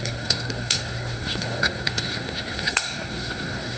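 Small clicks and clinks of mountainboard truck parts being handled and pushed together: bushings, hanger and kingpin, with a sharp click about three seconds in.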